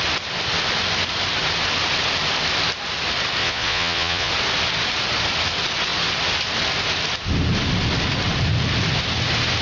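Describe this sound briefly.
Heavy rain pouring down in a severe thunderstorm.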